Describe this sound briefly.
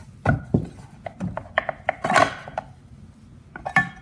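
Chainsaw side cover being fitted by hand over the bar and diamond chain: a run of sharp clacks and knocks.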